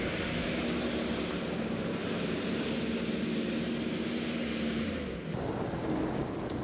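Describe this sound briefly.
GMC tow truck engine held at high revs, its pitch wavering up and down, as the truck spins its wheels in circles on dirt.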